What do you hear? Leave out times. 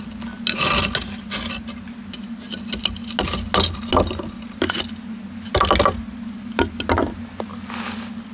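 A folding knife being batoned through a charred log with a piece of board: irregular sharp knocks of wood striking the blade, cracking and scraping as the charred wood splits, and pieces knocking onto wooden boards. A faint steady hum runs underneath.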